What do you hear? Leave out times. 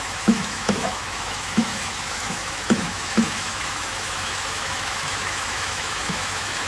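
Melinjo skins and tofu sizzling steadily in oil in a frying pan, while a wooden spatula knocks and scrapes against the pan as it stirs.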